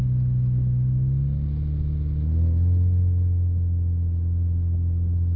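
Mk4 VW Golf's engine and exhaust droning steadily, heard from inside the cabin while driving. About two seconds in, the pitch steps down and holds at a lower drone.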